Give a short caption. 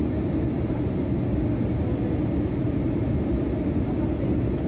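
Steady low rumble of a Boeing 737 jet airliner's engines and airflow heard inside the passenger cabin, during the approach to landing.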